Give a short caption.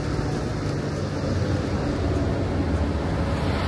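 Road traffic: cars passing one after another over a steady background of engine and tyre noise.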